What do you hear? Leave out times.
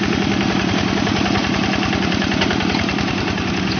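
Quick G1000 two-wheel hand tractor's single-cylinder diesel engine running steadily with a fast, even pulse as it works through flooded paddy mud.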